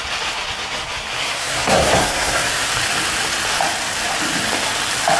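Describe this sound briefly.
Quinoa spaghetti with cubed eggplant and summer squash sizzling in a hot sauté pan while being tossed with tongs.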